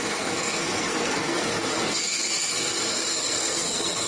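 Bandsaw cutting a thin cocobolo board, running steadily with a high whine over the cutting noise. The pitch of the high tones shifts about two seconds in, and the sound stops suddenly at the very end.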